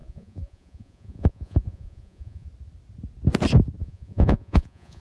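Several loud, irregular thumps and knocks, one about one and a half seconds in, a cluster near the middle and two close together near the end: the phone and its microphone being jolted while running.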